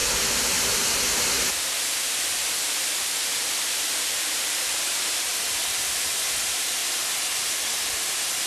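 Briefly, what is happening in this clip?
Waterfall pouring into a rock pool: a steady, even rush of falling water.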